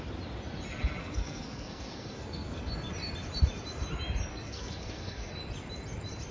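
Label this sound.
sheep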